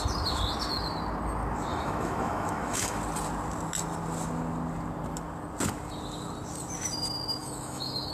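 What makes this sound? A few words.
lawn edger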